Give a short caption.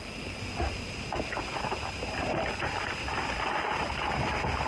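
Mostly near silence with faint quiet chewing of a cake.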